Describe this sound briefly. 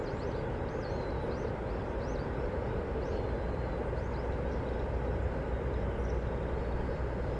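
Steady rush of flowing river water.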